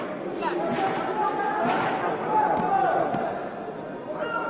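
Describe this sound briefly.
Indistinct voices in a large hall.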